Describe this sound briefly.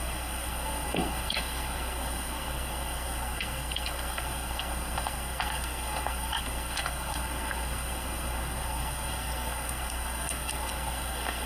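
Small brass and steel parts of a Stromberg 97 carburetor clicking and clinking as they are handled and fitted into the carburetor body, with scattered light ticks.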